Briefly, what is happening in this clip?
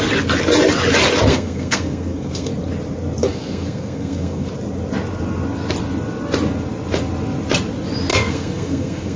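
Metal spoon scraping and clinking against a metal pot while stirring chicken livers frying in masala.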